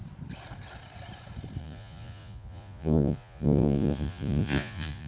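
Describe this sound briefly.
Arrma Typhon 1/8-scale RC buggy running on 6S: its brushless electric motor whines high in repeated surges as it speeds up and slows, with gear chatter from the drivetrain. Several louder low thuds come at irregular moments.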